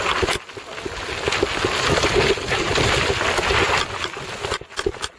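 Mountain bike descending a dirt forest trail: tyres rolling over the ground and the bike rattling, with many sharp clicks and knocks over bumps, under wind rush on the microphone. The rush swells in the middle and eases off near the end.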